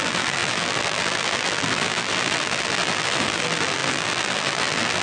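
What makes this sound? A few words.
rushing water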